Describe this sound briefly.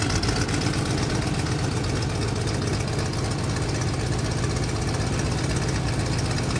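Piston aircraft engine being started.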